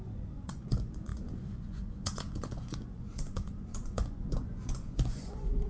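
Typing on a computer keyboard: a dozen or so irregular keystrokes, with a louder noisy burst near the end.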